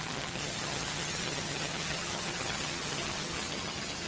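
Heavy rain lashing down in a thunderstorm: a steady, even hiss of rain falling on wet paving.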